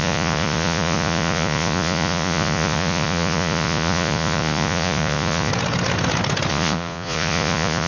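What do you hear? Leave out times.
Continental R-670 seven-cylinder radial aircraft engine cold-starting.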